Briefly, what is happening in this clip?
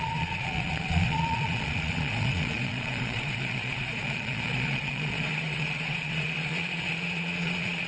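Honda Civic 1.5's engine running hard at speed, heard from the car's roof over a steady rush of wind and road noise.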